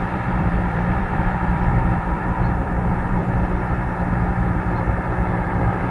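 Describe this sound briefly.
Propeller engines of hot-air airships droning steadily.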